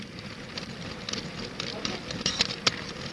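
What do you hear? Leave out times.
Toy LEGO train running on plastic track: a steady crackling rattle of wheels over the track.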